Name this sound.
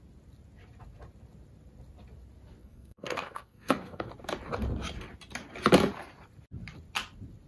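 desk handling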